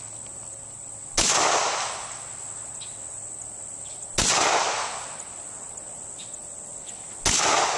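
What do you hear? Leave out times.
Cobray M-11 9mm pistol firing.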